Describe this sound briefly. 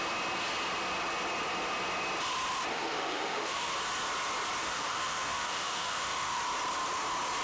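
Belt-driven stone lathe running steadily with its electric motor humming, while a hand-held cutting tool scrapes against spinning soapstone. The sound shifts in character several times.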